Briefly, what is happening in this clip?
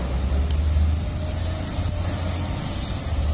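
Heavy diesel construction machinery running steadily, its low engine rumble swelling louder in several surges.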